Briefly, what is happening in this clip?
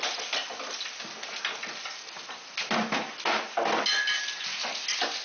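Sausages sizzling in a frying pan, with a metal utensil clinking and scraping against the pan as they are handled.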